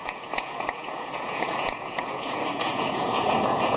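Audience applauding: a steady patter of clapping with scattered sharper claps.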